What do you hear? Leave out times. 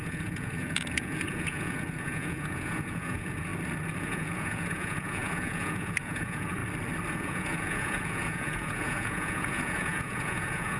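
Wind buffeting and road rumble picked up by a handlebar-mounted camera on a moving bicycle, a steady low rumble throughout.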